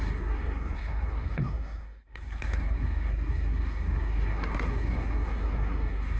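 Steady low outdoor rumble with light clicks and rustles of weeds being pulled by hand, a sharper click about one and a half seconds in. The sound drops out briefly a little after two seconds.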